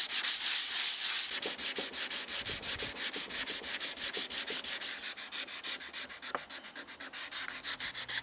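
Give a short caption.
Hand sanding of an old coffee grinder's wooden box with 180-grit sandpaper wrapped on a block.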